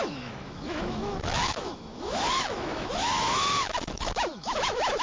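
FPV racing quadcopter's 2206 2300kv brushless motors with tri-blade props whining, the pitch swooping up and down as the throttle is punched and chopped through flips and rolls, with wind rush over the onboard camera. Near the end comes a quick run of short throttle blips.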